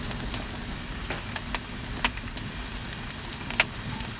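Campfire crackling, with scattered sharp pops at irregular intervals over a low steady rumble. A steady high-pitched tone sets in about half a second in and holds.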